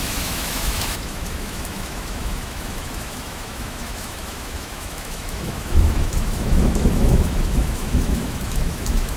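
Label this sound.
thunderstorm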